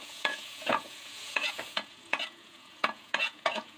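White onion rings sizzling in melted butter in a non-stick pot while a spatula stirs them, scraping and tapping against the pot in quick, irregular strokes. The sizzle dies down about one and a half seconds in.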